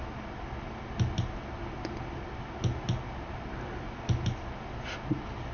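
Computer mouse clicking, faint against a quiet room: a click at the start, then three quick double clicks spaced about a second and a half apart.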